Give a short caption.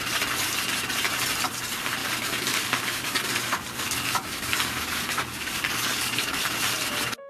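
Catch Me If You Can 2 electric cat toy running in automatic mode: its motor-driven wand sweeps around under the fabric cover, scratching and rustling against it with a faint motor whine.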